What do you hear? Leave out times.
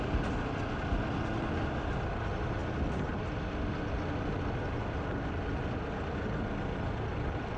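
Motorcycle riding along a road: a steady rush of engine and wind noise on the microphone.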